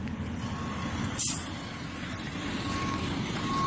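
Semi truck's reverse warning beeper sounding a single steady-pitched tone on and off, faint at first and clearer near the end, over a low engine rumble. One sharp click about one and a half seconds in.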